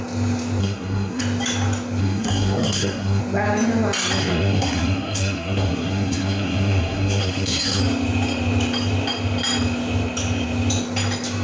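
Spoons and forks clinking and scraping against ceramic plates and bowls as people eat, in short irregular clicks over a steady low hum.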